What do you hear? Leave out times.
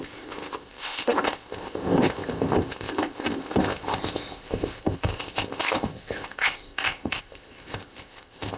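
Snap-off utility knife blade scraping the dry crust off a large lump of edible mocha clay, in irregular crackling strokes as flakes break away.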